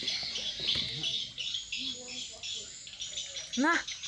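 Small birds chirping in quick repeated high notes.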